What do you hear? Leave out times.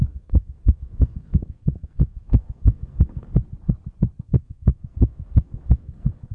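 Fast human heartbeat picked up by a phone lying on the chest: a quick, even run of low thumps in lub-dub pairs.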